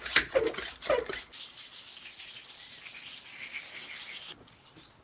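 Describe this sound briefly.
A hand-pump garden sprayer is pumped with a few loud, squeaky strokes.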